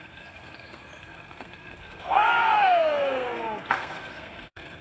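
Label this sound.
shout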